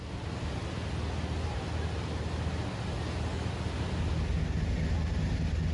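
Floodwater rushing in a swollen river: a steady, deep rushing noise that swells slightly about two thirds of the way through.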